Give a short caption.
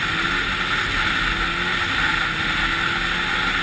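Snowmobile engine running under way on a trail, its pitch rising and falling as the throttle is worked.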